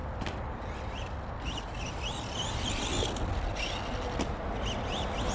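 Electric 1/10-scale RC monster truck being driven: its motor whines up in short rising bursts as the throttle is blipped, over a steady rushing noise, with a couple of sharp knocks.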